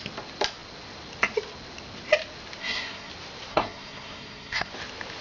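A handful of separate light taps and clicks, about a second apart, as a Siamese cat paws and noses a small toy frog about on a tiled floor.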